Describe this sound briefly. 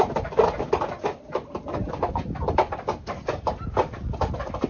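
Domestic turkeys and chickens clucking and calling as they feed, with many quick clicks throughout.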